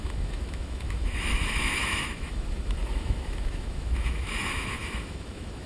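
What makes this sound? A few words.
utility knife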